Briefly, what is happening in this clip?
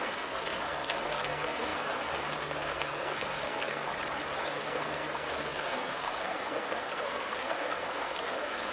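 Shallow forest stream babbling over rocks and pebbles, a steady rush of running water.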